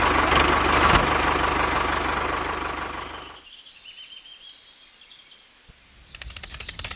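Tractor engine running steadily, fading out about three and a half seconds in. A couple of seconds later a fast, even run of ticks starts.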